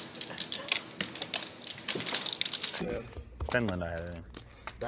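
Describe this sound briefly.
Clay poker chips clicking as players riffle and handle them at the table.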